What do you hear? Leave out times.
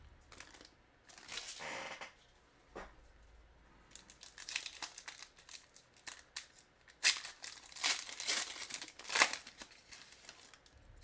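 Foil trading-card packs being torn open and crinkled by hand, in irregular bursts of crackling separated by short pauses.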